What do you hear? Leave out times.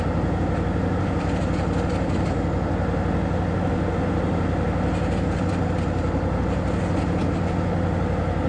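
Off-road vehicle engine idling steadily.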